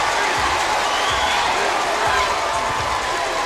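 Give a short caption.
Arena crowd cheering and shouting after the final bell of a boxing match, with loud individual shouts rising above the steady din.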